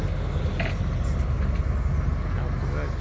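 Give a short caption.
Engines of heavy road-construction machinery running steadily.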